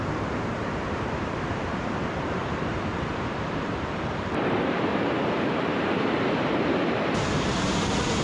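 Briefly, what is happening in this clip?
Surf breaking and washing up a beach, with wind on the microphone; the level jumps abruptly several times.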